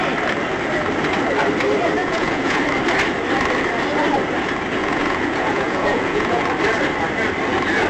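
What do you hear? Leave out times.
R188 subway car running at steady speed, heard from inside the car: a loud, steady rumble of wheels on the track with a steady whine from the motors.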